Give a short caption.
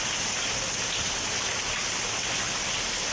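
Steady monsoon rain falling on leaves and the ground: an even, unbroken hiss that holds at one level throughout.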